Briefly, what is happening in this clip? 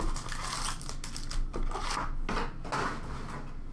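Baseball card packs being torn open and their wrappers crinkled, with light clicks and rustles of cards being handled.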